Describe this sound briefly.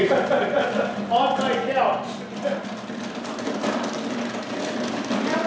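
Indistinct talking among several people over a steady machine hum, with popcorn being scooped and poured into large plastic bags.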